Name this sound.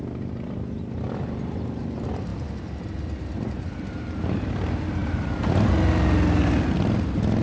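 motorcycle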